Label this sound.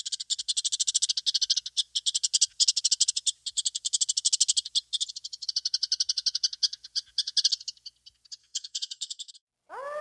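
bird, wolf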